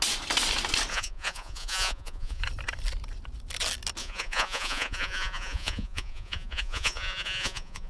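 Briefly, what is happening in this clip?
Metal poles and plastic leg fittings of a folding camp cot clicking, clacking and scraping against each other as they are handled and laid out.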